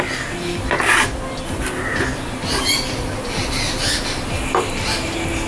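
A few sharp clinks and knocks of a plate and a stainless-steel mixer-grinder jar being handled as ingredients go into the jar. One comes just after the start, two come around a second in, and one comes near the end.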